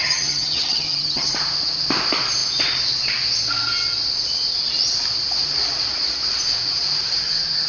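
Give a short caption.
Steady high-pitched drone of insects in forest, one unbroken tone.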